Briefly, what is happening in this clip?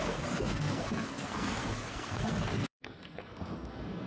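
Water lapping and splashing around a sea kayak inside a sea cave.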